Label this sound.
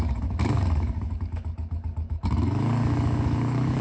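motorcycle engine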